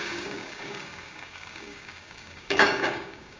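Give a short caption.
Water with tempered mustard seeds, green chillies and curry leaves bubbling in a metal kadhai as the dhokla syrup comes to the boil.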